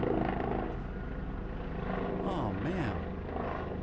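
Helicopter flying over, the steady beat of its rotor blades filling the room; it is so loud.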